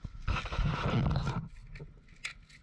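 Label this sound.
pepper mill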